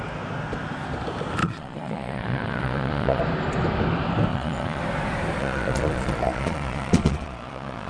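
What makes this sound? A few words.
traffic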